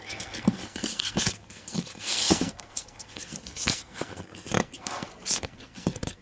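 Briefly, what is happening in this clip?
Sheet of paper being folded and creased by hand.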